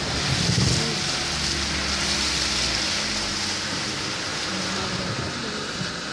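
Water hissing and splashing under the tyres of a vehicle driving through shallow floodwater, heard from inside the cabin, with the engine running low underneath. A brief low rumble about half a second in.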